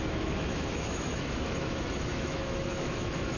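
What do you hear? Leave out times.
Ship's engine-room machinery running: a loud, steady din with a few constant whining tones on top.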